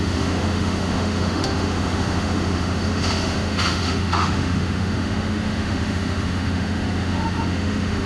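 Aircraft rescue firefighting truck running its engine and water pump at a steady low drone while its turrets spray water, with a rushing hiss over it. A few brief bursts of noise come about three to four and a half seconds in.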